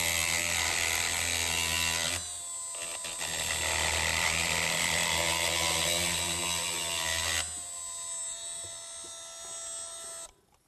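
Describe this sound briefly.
Milwaukee M12 brushless rotary tool running a carbide thread file at low speed against a rusted bolt's damaged threads to straighten them.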